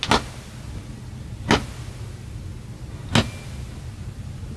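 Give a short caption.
Monkey nuts (peanuts in their shells) wrapped in a cloth, crunched and struck with a wooden handle.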